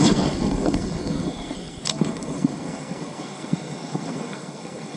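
Rustling handling noise for a second or so, then a single sharp click about two seconds in, with a few faint ticks after it, as a spinning rod and reel are handled.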